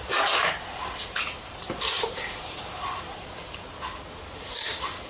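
Packaging being handled: a packing tube holding a rolled canvas gives one sharp knock, then a few short, quieter crinkling rustles.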